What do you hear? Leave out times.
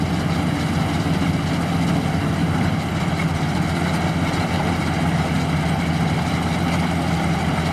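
Maxxi Bimo 110 Plus rice combine harvester running steadily as it cuts and threshes rice, its diesel engine holding an even, low drone under load.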